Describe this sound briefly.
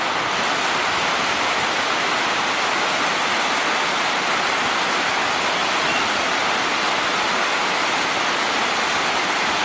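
River water rushing over rapids and around rocks: a steady, even rush.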